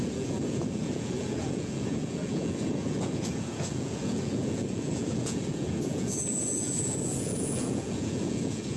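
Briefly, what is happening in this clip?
Indian Railways LHB passenger coach running at speed: a steady loud rumble of wheels on track, with scattered clicks over rail joints.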